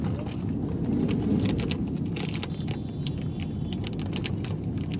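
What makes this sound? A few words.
snack packet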